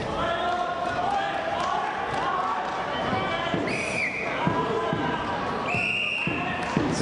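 Wrestling hall ambience: many voices talking at once, scattered thuds on the mats, and two short shrill referee whistle blasts about three and a half and five and a half seconds in.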